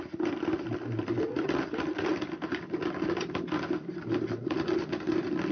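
Continuous scratchy rubbing with many small rapid clicks, dropping away right at the end.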